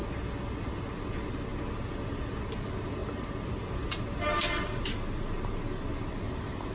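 Steady low rumble of background noise, with a few light clicks and one sharper, briefly ringing click about four and a half seconds in.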